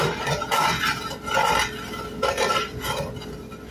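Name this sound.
spatula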